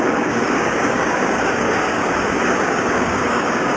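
Steady, even background hiss with no speech.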